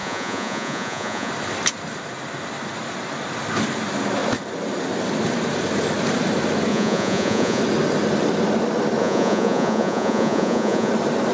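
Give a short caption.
Airliner cockpit noise during the landing rollout.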